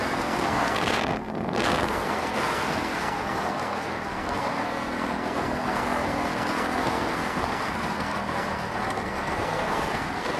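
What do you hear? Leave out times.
Suzuki DR350SE single-cylinder four-stroke engine running at cruising speed, heard from the bike with heavy wind rush over the microphone.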